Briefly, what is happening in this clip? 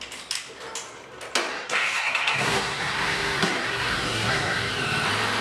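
Harley-Davidson motorcycle's V-twin engine being started: a few clicks, a brief crank on the electric starter.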